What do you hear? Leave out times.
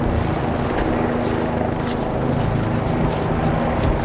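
Helicopter flying.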